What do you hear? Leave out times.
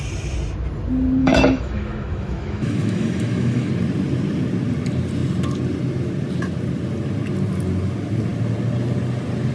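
A few scattered clinks of kitchenware: the lid of an enamelled cast-iron pot, a ladle in the pot and a spoon against a ceramic bowl.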